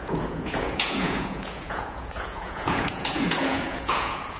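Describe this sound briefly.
Table tennis multiball drill.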